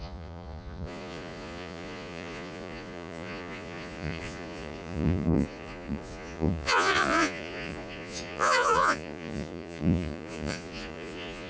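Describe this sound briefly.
Knife slicing a cucumber over a small metal bowl, with a wood campfire crackling.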